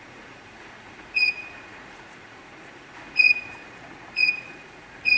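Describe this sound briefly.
Short, high keypad beeps from the cam-lock drilling machine's control panel as its buttons are pressed to step through the operating modes: eight beeps, irregularly spaced.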